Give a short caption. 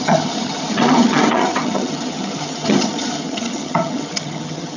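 Wooden spoon stirring thick, sticky cooked onions in a saucepan, with a handful of light knocks of the spoon against the pan.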